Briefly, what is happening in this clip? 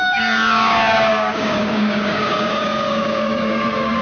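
Fire engine passing on a call.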